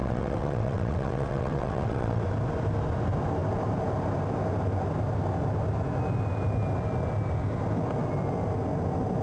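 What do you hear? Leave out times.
Steady engine and road rumble heard from inside a moving car, with no sharp events.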